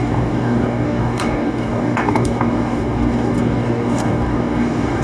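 A few small, sharp clicks of steel folding-knife parts being handled and fitted together by hand, the lock bar and spring being seated against the stop pin; the loudest is a short cluster of clicks about two seconds in. A faint steady hum lies underneath.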